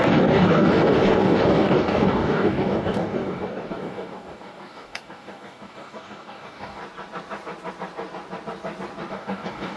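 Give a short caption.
Goods wagons rumbling and clattering past close by.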